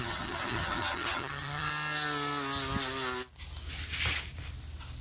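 Dremel rotary tool spinning a polishing wheel at high speed, buffing rubbing compound into the paint of a die-cast truck body: a faint buzzing whine whose pitch wavers and dips as the wheel is worked lightly against the body. It cuts off suddenly about three seconds in.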